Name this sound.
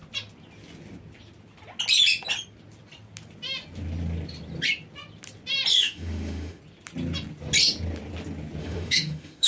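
parakeet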